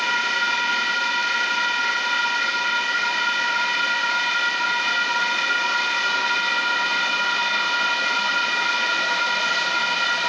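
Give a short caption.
Grade-crossing warning bells ringing without a break, several tones sounding together, over a steady hiss.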